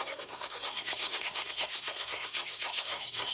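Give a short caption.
Manual toothbrush scrubbing teeth with a non-foaming charcoal toothpaste.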